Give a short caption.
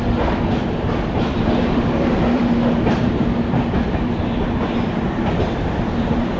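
Shatabdi Express passenger train rolling into a station: a steady rumble with the clickety-clack of wheels over rail joints and a steady hum underneath.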